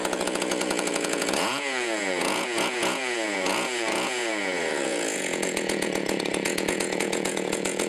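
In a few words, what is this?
chainsaw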